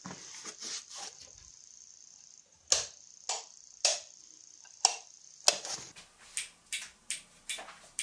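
A wall light switch is clicked on and off over and over, about a dozen sharp clicks. They come faster in the second half, about three a second. The light will not come on.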